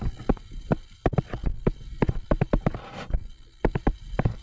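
Stylus tapping and clicking against a tablet screen during handwriting: a rapid, irregular run of sharp taps.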